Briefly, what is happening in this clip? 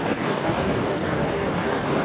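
Class 380 electric multiple unit running slowly over pointwork: a steady running noise of wheels and traction equipment with a faint humming tone.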